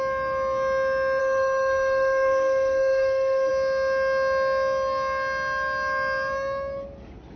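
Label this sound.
train horn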